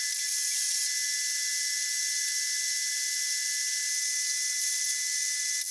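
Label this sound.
MIG welder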